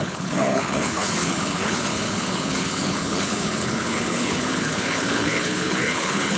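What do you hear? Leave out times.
Several vintage 50cc two-stroke mopeds running together, engines idling and being revved.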